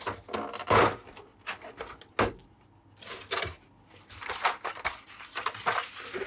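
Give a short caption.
Black plastic accessory tray being handled and turned around on a desk: irregular clicks, knocks and rustling of hard plastic.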